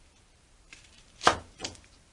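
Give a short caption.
Small handmade cooking knife slicing peeled garlic cloves on a wooden cutting board.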